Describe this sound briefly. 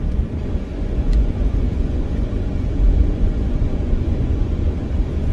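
Low, steady rumble of a car running, heard from inside the cabin.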